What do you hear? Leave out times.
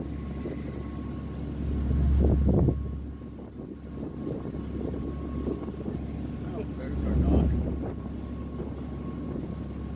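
A ferry's engine droning low and steady.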